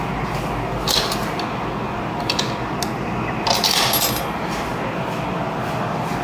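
Metal room keys on a plastic key tag jangling and clicking as a hand handles the tag in a wall-mounted key-slot power switch, loudest in a short cluster about halfway through, with one sharp click a couple of seconds earlier. A steady low hum runs underneath.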